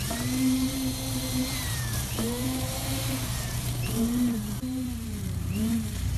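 Handheld electric concrete vibrator whining, its pitch dipping and recovering again and again as it works in the fresh concrete, over the steady running of a compact tracked excavator's engine.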